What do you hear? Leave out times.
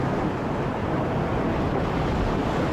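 Steady rush of fast-flowing creek water, loud and unbroken.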